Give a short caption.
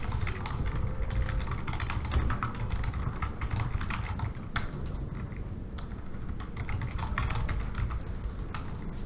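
Typing on a laptop keyboard: irregular runs of keystroke clicks over a steady low rumble.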